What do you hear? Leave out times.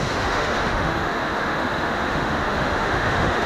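Airflow rushing over the onboard keychain camera of a Sky Surfer RC glider in flight.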